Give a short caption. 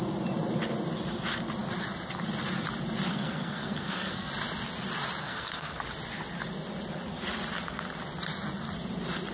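Steady low wind rumble on the microphone.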